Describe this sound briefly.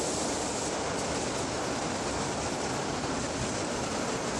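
Vintage New York City subway train running at speed, a steady loud noise of wheels on the rails and the car body moving.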